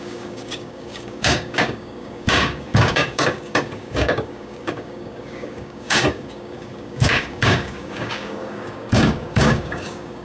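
Gray metal cover of a pull-out electrical disconnect box being handled, fitted and shut. It makes a series of sharp, irregular metal clacks and knocks, about a dozen in all, some in quick pairs.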